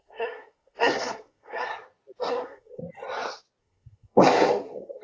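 A series of short breathy huffs, about one every two-thirds of a second, with a longer, louder one near the end.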